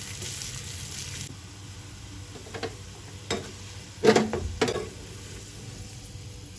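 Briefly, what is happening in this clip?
Sliced onions frying in hot oil in a small pan, a steady sizzle, with a few knocks and scrapes of the cooking spoon against the pan.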